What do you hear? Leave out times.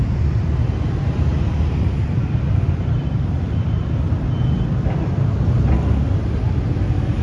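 Steady street traffic noise, a low rumble of passing vehicles.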